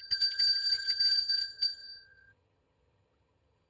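A pub's last-orders bell rung rapidly for about two seconds: a quick run of strikes that then rings on briefly and fades out about halfway through.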